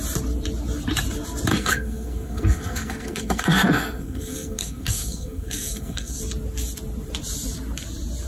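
Tarot cards being drawn from the deck and laid on a cloth-covered table: faint taps and slides, with one louder swish about four seconds in.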